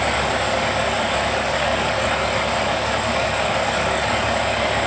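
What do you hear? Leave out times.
Semi-truck diesel engine running steadily as the tractor hauls a loaded equipment trailer.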